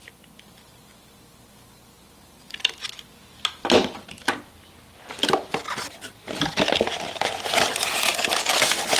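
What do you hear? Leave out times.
Paper and cardboard packaging being handled.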